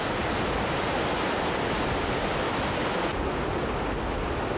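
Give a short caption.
Waterfall in heavy flow: a steady, even rushing of falling water.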